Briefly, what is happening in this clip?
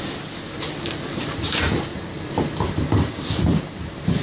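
Two Bernese mountain dog puppies chewing and tugging at a cloth on a tiled floor.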